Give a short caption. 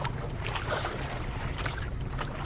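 Wind rushing over the microphone aboard a small fishing boat at sea, over a steady low rumble of boat and water noise.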